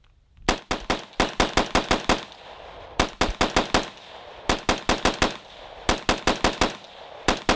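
AR-15-style rifle firing six quick strings of about five to seven shots each, the strings roughly a second apart. The shots are loud and sharp, with echo trailing each one.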